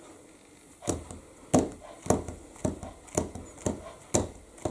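Clear acrylic stamp block tapped again and again onto a Memento ink pad to ink the stamp: about eight light taps, roughly two a second, starting about a second in.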